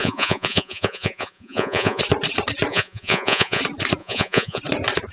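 A deck of tarot cards shuffled by hand: a quick, uneven run of soft card clicks and riffles, with a brief pause about a second in.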